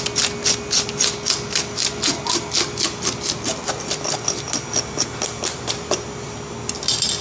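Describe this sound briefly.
A mullet being scaled with a hand scaler.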